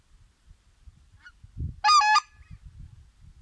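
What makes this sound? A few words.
goose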